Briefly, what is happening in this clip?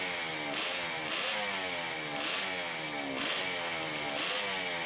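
Yamaha TD2 250cc two-stroke twin racing engine being warmed up: the throttle is blipped over and over.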